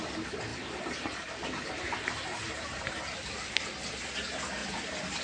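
Steady rushing background noise, with a brief faint voice just after the start and a single sharp click about three and a half seconds in.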